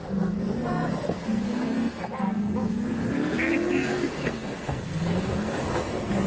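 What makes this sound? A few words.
truck engine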